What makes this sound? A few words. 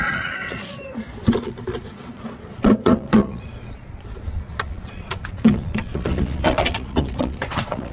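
rooster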